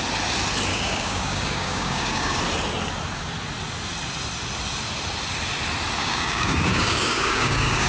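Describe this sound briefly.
Buses and other road traffic passing on a rain-wet road.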